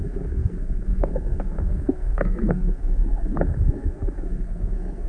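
Low rumbling wind on the microphone and water noise around a kayak, with a few light clicks and knocks scattered through it.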